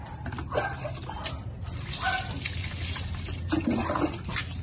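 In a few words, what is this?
water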